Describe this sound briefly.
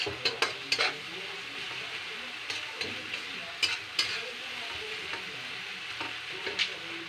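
Chopped tomatoes and onions sizzling steadily in oil in a metal wok. A metal spatula scrapes and taps against the pan at irregular moments as the tomatoes are stirred and pressed to crush them.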